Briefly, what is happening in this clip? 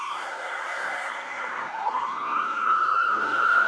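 Emergency vehicle sirens wailing in slow rising and falling sweeps as an ambulance and a fire rescue truck pass, with two sirens overlapping at times.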